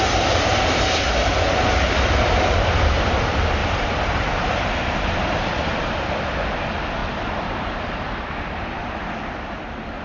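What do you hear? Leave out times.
Airbus A350 airliner's Rolls-Royce Trent XWB engines at take-off power as it accelerates down the runway.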